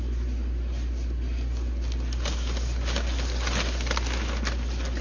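Cotton rag rubbing and wiping an oily finish off a carved wooden box, a scratchy rustling with light crackles that gets busier about two seconds in. A steady low hum runs underneath.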